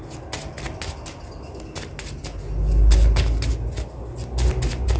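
A deck of playing cards being shuffled by hand: a run of quick, sharp card snaps, with a low rumble of handling about three seconds in.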